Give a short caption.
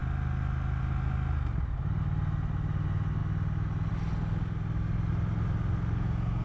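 Motorcycle engine running steadily under way, recorded onboard.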